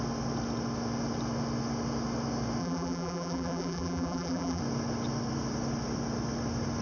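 A steady hum: a constant low tone over an even hiss, unchanging throughout.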